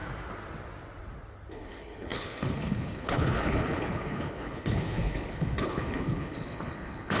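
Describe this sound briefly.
Badminton rackets hitting a shuttlecock in a fast doubles rally.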